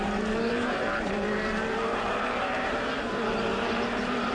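Rally car engine revving hard as the car approaches at speed, its pitch rising and falling with throttle and gear changes.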